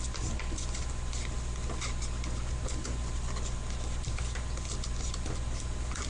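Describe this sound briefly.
A sheet of paper being folded and creased by hand: irregular crackles and rustles, over a steady low hum.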